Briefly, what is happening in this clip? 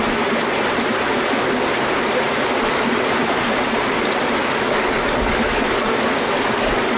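Mountain stream rushing steadily, a continuous even wash of flowing water.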